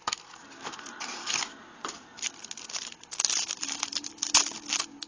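Foil trading-card pack wrapper being crinkled in the hands: irregular crackling that grows denser about halfway through.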